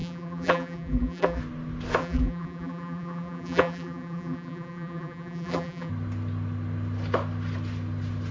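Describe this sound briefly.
Kitchen knife dicing tomatoes on a plastic cutting board.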